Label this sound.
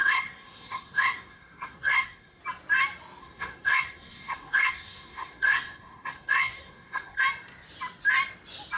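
bird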